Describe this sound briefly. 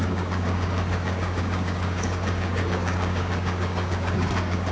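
Steady low hum with a faint hiss, the background noise of a lecture recording with no speech.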